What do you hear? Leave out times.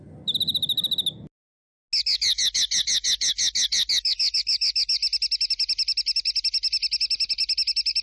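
A songbird's harsh, fast rolling trills and rapid chattering notes, loud. The segments are spliced together with abrupt cuts and short silent gaps.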